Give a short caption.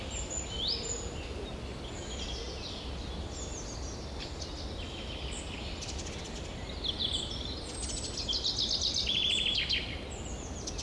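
Songbirds singing and chirping outdoors, many short high calls overlapping.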